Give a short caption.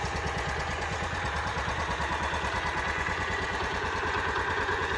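Small gasoline engine of a walk-behind commercial mower, converted to a radio-controlled hybrid electric drive, running steadily.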